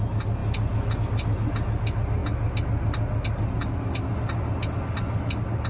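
Semi-truck engine running with a steady low drone, while a sharp clicking repeats evenly about three times a second.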